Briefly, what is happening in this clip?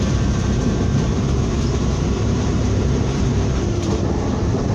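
Passenger train running steadily at speed, heard from inside the carriage: a continuous low rumble with faint scattered clicks of the wheels over the rails.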